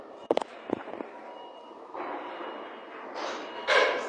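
A quick cluster of sharp knocks about half a second to a second in, followed by rustling noise and another loud burst near the end.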